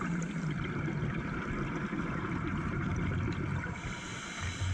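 Muffled underwater sound picked up through a camera's waterproof housing: a low, rough bubbling rumble, with a brief low hum near the end.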